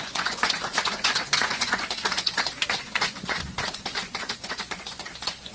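Scattered hand clapping from a small audience, many uneven claps a second, with a dull thump near the end.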